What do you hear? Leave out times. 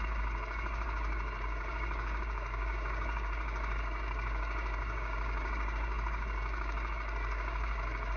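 ATV engine running at a steady speed with a deep, constant rumble underneath.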